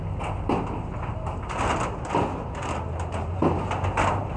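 Demolition of a corrugated-iron shack with hand tools: four sharp knocks and bangs, spaced about a second apart, as rusty corrugated sheets are struck and pried loose. A low steady hum runs underneath.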